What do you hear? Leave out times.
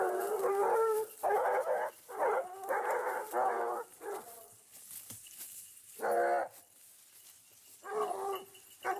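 Basset Bleu de Gascogne hounds giving tongue, baying in long drawn-out calls while working a scent. After a quieter start.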